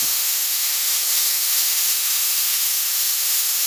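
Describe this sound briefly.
Sliced sausage, zucchini noodles, spaghetti squash and pasta sizzling steadily in a hot frying pan as they are stirred and tossed with a silicone spatula. There are a few light clicks as the spatula knocks against the pan.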